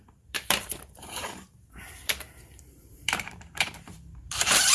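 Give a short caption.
Plastic cover and metal engine mount being handled and worked by hand: irregular clatters, knocks and scrapes.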